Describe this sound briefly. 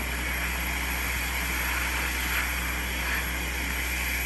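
Compact soil vacuum excavator running steadily while its suction pipe draws soil out of a hole among tree roots: a loud, constant drone with a thin high whine.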